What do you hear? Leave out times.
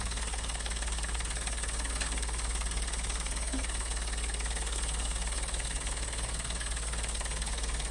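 Small David Brown farm tractor's engine running steadily at low revs with a knocking clatter as it works its front loader.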